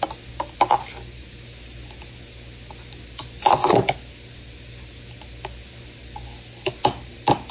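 Metal spoon clicking and knocking against the Ninja Fit blender cup as it stirs and scoops the blended juice, in quick clusters of taps about half a second in, around three and a half seconds in, and again around seven and a half seconds in.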